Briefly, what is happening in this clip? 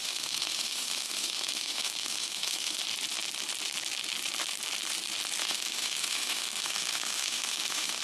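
Food frying in a frying pan.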